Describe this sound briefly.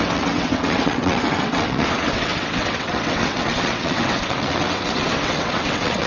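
A long string of firecrackers going off in a dense, unbroken crackle of rapid bangs, loud throughout.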